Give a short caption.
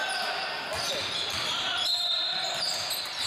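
Basketball game sound in a gym hall: a ball bouncing on the hardwood floor under a steady mix of indistinct shouting from players and spectators, all echoing off the hall.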